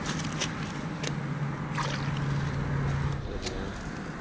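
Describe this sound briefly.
A motor hums steadily, low and even.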